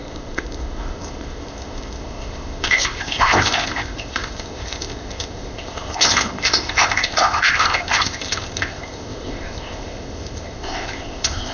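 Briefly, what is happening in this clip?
Hands splashing and handling a raw chicken in a bowl of water in a stainless steel sink, in short irregular bursts.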